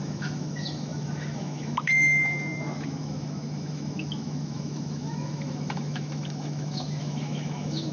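About one and a half seconds in, a sharp click followed by a loud, high ringing beep-like tone that lasts about a second and fades, over a steady low hum and faint scattered chirps.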